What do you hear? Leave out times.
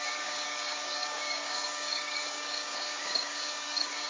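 Portable line boring machine running, its rotating boring bar cutting a bore.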